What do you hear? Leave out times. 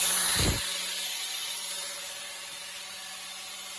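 Angle grinder sharpening the steel cutter teeth of a hedge trimmer blade: a steady motor whine under grinding that comes and goes in short bursts as the disc meets each tooth.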